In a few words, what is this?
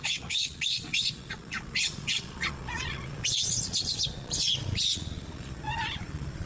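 baby monkey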